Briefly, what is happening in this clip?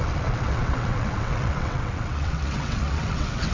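Steady low drone of airliner engines heard inside the passenger cabin.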